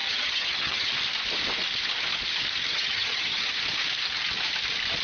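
Heavy storm rain pelting down in a dense, steady patter of countless drops hitting a surface.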